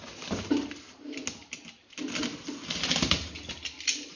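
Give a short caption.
Packing tape on a cardboard shipping box being slit with a utility knife and torn, with irregular scrapes, rips and rustling of cardboard and plastic as the flaps are pulled open and a boxed item is lifted out.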